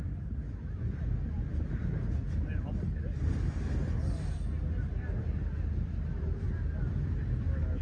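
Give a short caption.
Passenger train rolling along the track, a loud, steady low rumble of the wheels and running gear heard from aboard.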